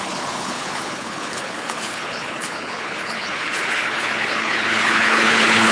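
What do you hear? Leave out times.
Car on the road.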